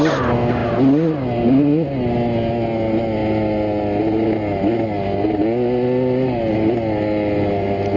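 Honda CR250R dirt bike's two-stroke single-cylinder engine running under a rider on a dirt trail, its pitch dropping and climbing again several times as the throttle is rolled off and on.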